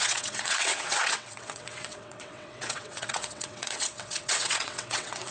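Foil wrapper of a trading card pack crinkling and tearing as it is ripped open by hand, then the cards sliding out, in a run of short rustles.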